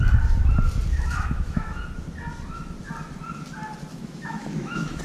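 Hog dogs barking in a quick, steady series of about three barks a second: the dogs baying a wild hog in the brush.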